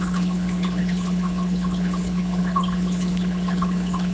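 A steady low hum with faint, irregular little ticks over it.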